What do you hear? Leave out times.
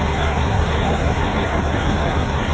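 The Cummins QSX15 inline-six diesel engine of a 500 kW generator set idling with a steady low rumble, the generator running at idle speed rather than its rated frequency.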